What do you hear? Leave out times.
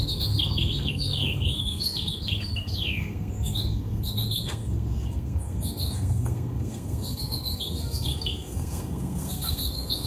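Songbird singing, several phrases of quick rising and falling notes, over a low steady rumble.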